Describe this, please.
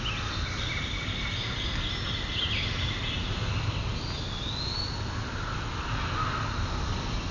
Soundscapes > Nature
AMBForst-Summer early morning woods, birds, crickets, snapping twigs, 630AM QCF Mammoth Cave KY Zoom H2n Surround Binaural Mixdown
Early Summer Morning in woods near cabins at Mammoth Cave National Park. Birds, insects.
morning, crickets, field-recording, woods, birds, summer